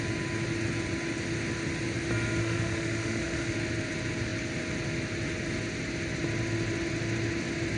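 Steady electrical hum over a hiss, with faint thin steady tones that switch on and off abruptly.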